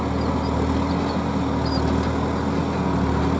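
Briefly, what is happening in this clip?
Fendt 415 Vario tractor's six-cylinder diesel engine running steadily under load, pulling a Kverneland ED85 four-furrow mounted plough through the soil. The sound grows gradually louder as the tractor draws nearer.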